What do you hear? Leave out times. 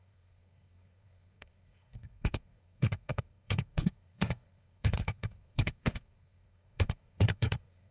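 Computer keyboard typing.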